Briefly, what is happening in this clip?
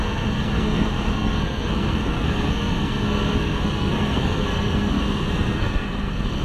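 A 2003 Yamaha R6's inline-four engine runs at a steady cruise with heavy wind rushing over the helmet-cam microphone.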